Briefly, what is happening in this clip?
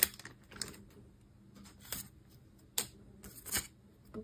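Foil Pokémon booster-pack wrappers crinkling in the hand as the packs are handled, a scatter of short crackles with quiet between them.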